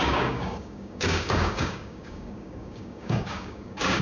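Wooden boards being knocked and pried apart during demolition: a short scraping burst, then about half a dozen sharp bangs and knocks at uneven intervals.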